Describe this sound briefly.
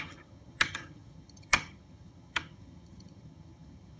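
A plastic pen being handled and spun around the thumb, giving about six sharp, irregular clicks and taps as it knocks against the fingers.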